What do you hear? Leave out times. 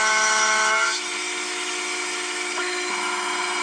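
CNC micro mill spindle running a 6 mm single-flute end mill through aluminium at about 225 mm/min feed.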